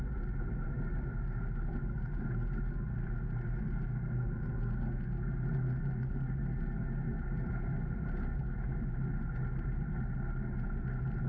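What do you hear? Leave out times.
2019 Can-Am Maverick Trail 800 side-by-side's Rotax V-twin engine running at a steady speed under way, a continuous even drone with no sharp changes.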